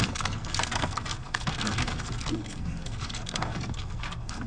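Dense, irregular clicking and crackling from live, wet blue swimmer crabs scrabbling in a plastic crab basket, over a low steady rumble.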